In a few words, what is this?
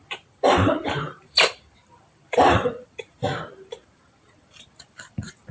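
cough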